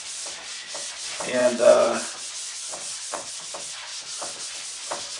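Whiteboard being wiped clean with an eraser: a steady dry rubbing against the board, with a few light knocks.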